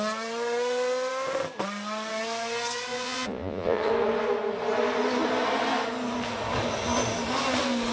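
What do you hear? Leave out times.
Several Peugeot rally cars, one after another, at full racing speed through bends: their four-cylinder engines rev high, with the pitch climbing and dropping again and again through gear changes and lifts for corners. There is some tyre squeal.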